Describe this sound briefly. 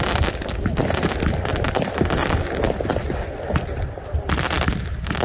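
Fireworks going off: many sharp bangs and crackling pops in quick succession, some in dense rapid strings.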